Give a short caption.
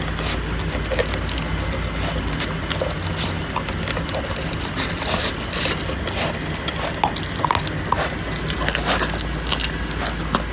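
Small dog chewing and crunching dry kibble from a stainless steel bowl: faint, irregular crunches and clicks.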